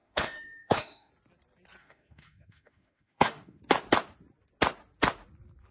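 CZ SP-01 pistol firing: two shots about half a second apart, a pause of a couple of seconds, then a quick string of five shots.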